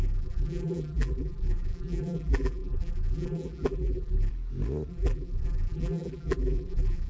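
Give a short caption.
2012 VW Polo Vivo's 1.4-litre four-cylinder petrol engine through a 50 mm free-flow exhaust, heard at the tailpipe. It is revved in about seven quick throttle blips, each rising and falling.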